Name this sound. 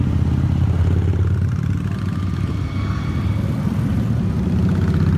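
motorcycle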